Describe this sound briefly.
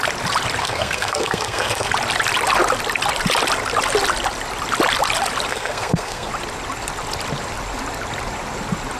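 Splashing water in several bursts as a raw pork leg is rinsed and rubbed by hand in a shallow stream, over the steady running of the stream.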